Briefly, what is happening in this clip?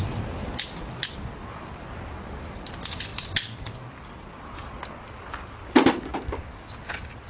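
Scattered light metallic clicks and clinks of hands handling pipe fittings and tools.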